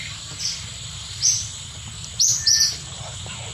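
A few short, high bird chirps, the loudest two close together about two and a half seconds in, over a steady thin high insect whine.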